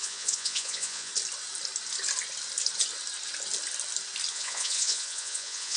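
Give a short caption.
Tap water running into a sink and splashing over a banknote held in the stream.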